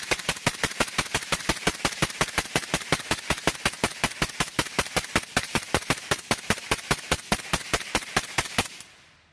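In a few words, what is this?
rifle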